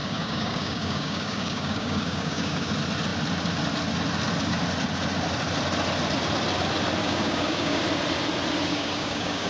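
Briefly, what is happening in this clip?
Yanmar YH850 combine harvester running steadily as it harvests rice: a constant diesel engine hum under the dense noise of the cutting and threshing machinery.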